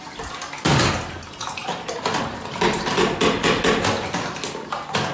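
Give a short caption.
Hotel toilet with a concealed cistern that keeps running, water trickling into the bowl from a leaking cistern.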